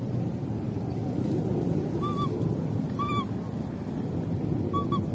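Infant macaque giving three short, high, whistle-like coos, each rising and falling briefly, over a steady low background hiss.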